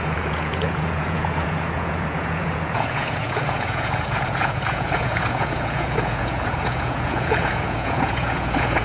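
Steady noise of wind and moving shallow river water, with a few light splashes from people wading.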